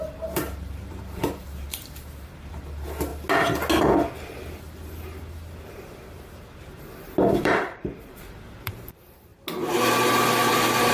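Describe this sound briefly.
A few sharp knocks from handling a ruler and wooden blank.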